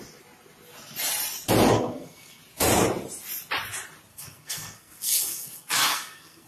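Doors being slammed shut: three loud bangs, about one and a half, two and a half and five and a half seconds in, each with a short ring, and a few lighter knocks between them.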